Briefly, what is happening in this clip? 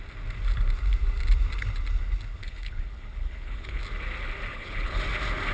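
Wind buffeting the microphone in gusty low rumbles, with the hiss and scrape of a snowboard sliding and carving over packed groomed snow.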